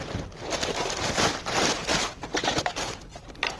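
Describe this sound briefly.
Clear plastic packaging bag crinkling and rustling as an LED panel light is pulled out of it, with small knocks of handling.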